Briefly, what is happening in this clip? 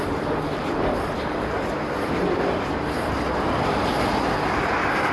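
Road traffic on a wide city avenue.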